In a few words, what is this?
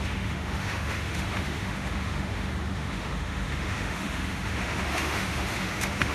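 water splashing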